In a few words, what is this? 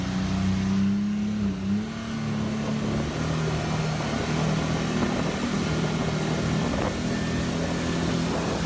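boat engine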